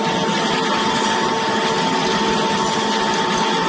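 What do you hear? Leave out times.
Electric-motor-driven almond grinding mill running steadily: a constant whine over a dense mechanical noise.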